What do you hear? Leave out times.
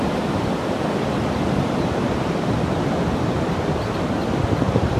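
Ocean surf breaking on a sandy beach: a steady, unbroken wash of wave noise.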